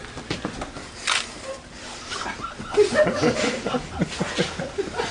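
A person's voice making short, broken chuckle-like vocal sounds without words, starting about two and a half seconds in, with a sharp breathy hiss at about a second and a half and another near the end.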